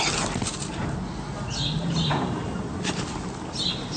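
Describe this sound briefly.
Young cocker spaniel giving several short high-pitched whines, amid scuffling and sharp clicks on the dirt.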